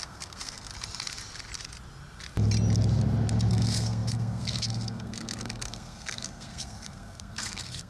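Paper crinkling and rustling as a sheet is peeled off a flattened raw bratwurst patty and meat is scraped from it with a knife. About two and a half seconds in, a low engine drone, the loudest sound here, starts suddenly and fades away over the next few seconds.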